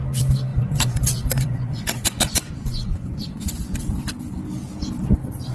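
Sharp taps or knocks, four in quick succession a little over one and a half seconds in and a few scattered single ones, over a steady low hum.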